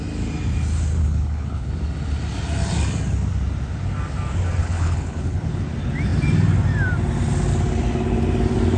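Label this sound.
motorcycle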